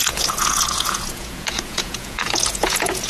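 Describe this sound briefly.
Metal tool digging and scraping in wet, gritty soil around embedded crystals: irregular crunching with many sharp clicks and bits of grit rattling.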